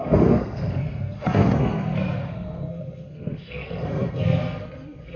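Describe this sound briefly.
Male Bengal tigers growling in a string of short bursts.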